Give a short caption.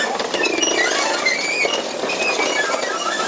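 Steel wheel flanges of railway carriages squealing on curved track: a dense run of high squeaks over the running rumble of the train.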